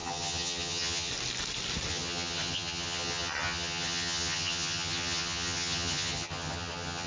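Finely chopped onions sizzling in hot oil in a pan: the sizzle starts suddenly as they go in and holds steady, with a brief scrape about three and a half seconds in.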